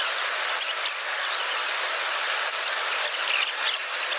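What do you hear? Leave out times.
Steady rushing and splashing of an indoor waterfall, with short high chirps and ticks scattered over it.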